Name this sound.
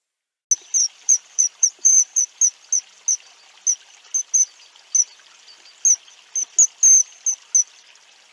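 chirping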